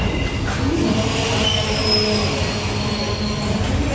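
A train moving through the station with a steady low rumble, its wheels giving brief high squeals on the rails.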